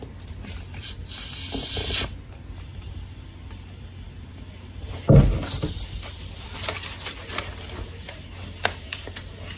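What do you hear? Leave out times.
Sheets of paper being handled and rustled.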